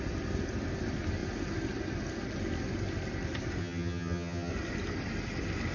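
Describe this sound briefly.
A motor vehicle engine running close by over a steady noisy background.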